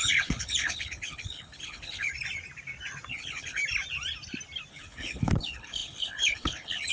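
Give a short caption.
Many small birds chirping and chattering at once, a dense run of short overlapping calls. A few sharp knocks cut through.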